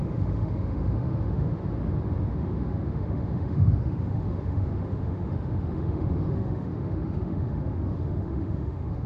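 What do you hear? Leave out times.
Steady road and engine noise inside a moving car's cabin.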